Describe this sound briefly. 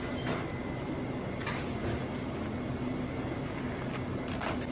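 Large kitchen knife and hands working a whole turbot on a plastic cutting board: scattered soft clicks and knocks over a steady background hum.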